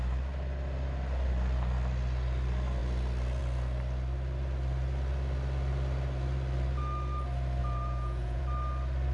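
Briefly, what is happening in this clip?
Bobcat S130 skid steer's Kubota V2403 four-cylinder diesel running steadily as the machine drives and turns.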